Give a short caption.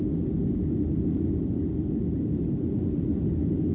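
Steady cabin noise of a Boeing 757-200 climbing out after takeoff: jet engine and airflow noise heard from inside the passenger cabin. It is deep and even, with no change in level.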